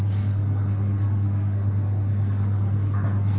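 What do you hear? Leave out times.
Steady low hum of commercial kitchen equipment.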